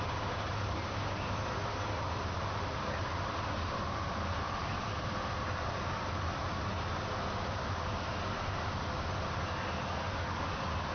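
Steady low mechanical hum under an even background rush that holds level throughout: indoor room tone with machinery running.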